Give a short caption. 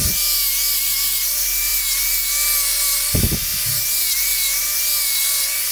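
Electric angle grinder with an abrasive deburring wheel, smoothing the machined edges of a cast iron part.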